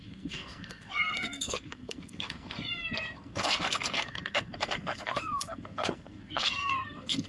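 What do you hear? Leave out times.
Very young kittens mewing over and over, in short high-pitched calls that arch and fall in pitch, with occasional sharp knocks and scratching.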